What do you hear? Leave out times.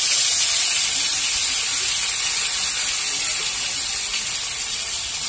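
Pieces of lata fish dropped into hot oil in an aluminium kadai, setting off a sudden loud sizzle.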